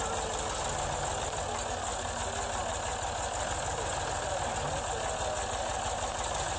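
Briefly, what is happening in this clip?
Ford backhoe loader's engine idling steadily with an even low pulse.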